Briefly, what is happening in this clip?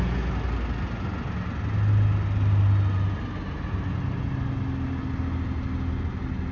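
Road traffic with heavy trucks passing one after another, their engines swelling and fading as each goes by.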